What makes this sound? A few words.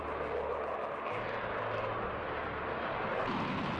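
jet aircraft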